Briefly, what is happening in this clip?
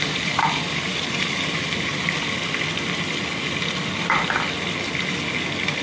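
Onion, garlic and tomato paste sizzling in hot oil in an aluminium pot as a wooden spoon stirs, with a few knocks of the spoon against the pot.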